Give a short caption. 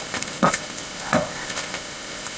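Handling sounds of food preparation: a spatula and utensils clicking and knocking against a metal mixing bowl and dishes. The knocks are scattered.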